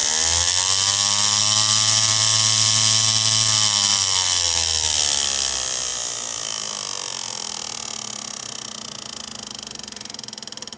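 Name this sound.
hard drive motor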